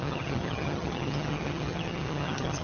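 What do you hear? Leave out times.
Outdoor ambience: a few faint, short bird chirps scattered over a steady low rumble.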